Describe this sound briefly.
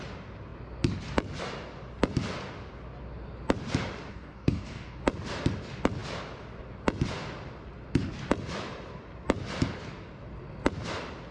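Dominator Pro 500-gram 12-shot firework cake firing a rapid, uneven series of shots and aerial bursts, each a sharp bang trailing off into a fading hiss.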